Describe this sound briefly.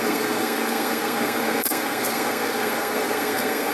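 Scattered light clicks and taps of a small screwdriver and screws being handled while fastening a graphics card's water block and backplate.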